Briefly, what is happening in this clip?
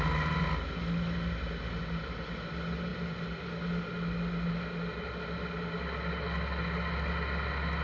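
Honda GL1100 Gold Wing's flat-four engine running steadily at road speed on a sidecar rig.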